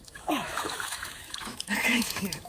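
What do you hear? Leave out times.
Small hooked carp splashing and thrashing at the water surface as it is played on a pole rod, with irregular water sloshes.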